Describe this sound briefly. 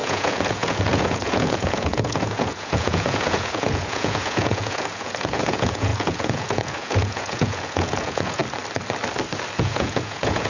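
Heavy rain.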